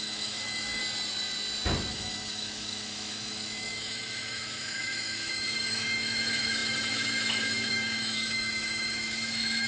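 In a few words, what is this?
toy helicopter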